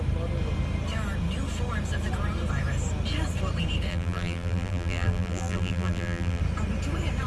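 Steady low engine rumble heard from inside the cabin of a stopped car. Quiet voices talk over it now and then, with no clear words.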